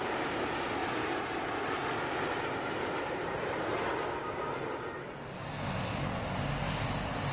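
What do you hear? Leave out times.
Blue Angels F/A-18 Hornet jets flying past in formation, a broad steady roar.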